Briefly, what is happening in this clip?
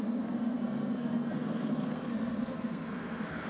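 Street traffic with trams running on street track: loud vehicle and wheel noise builds and passes over the first two-thirds.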